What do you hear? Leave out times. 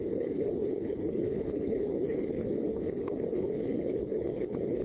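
A car driving, picked up by a camera on its bonnet: rushing wind and road noise, loud and steady.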